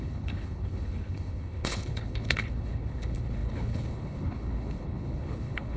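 Hands handling a clear plastic bait pack and fishing tackle: scattered crinkles and clicks, the sharpest a single click almost two and a half seconds in, over a steady low rumble.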